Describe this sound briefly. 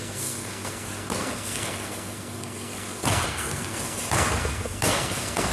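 Jiu-jitsu grapplers in gis thumping and slapping on the mat as they scramble: a series of irregular thuds and slaps with cloth rustling between them, over a steady low hum.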